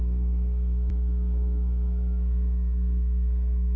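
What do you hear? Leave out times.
Steady electrical mains hum, a low drone with a ladder of higher overtones.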